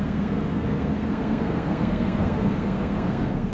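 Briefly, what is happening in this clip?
Off-road vehicle's engine running and tyres rolling over a dirt trail as it drives along.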